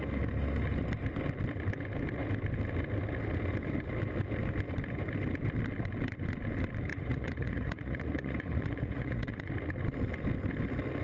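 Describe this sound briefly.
Classic two-stroke scooter engine running steadily under way, heard from a camera on the scooter, with wind on the microphone and tyres rolling over a gravel road with occasional knocks from bumps.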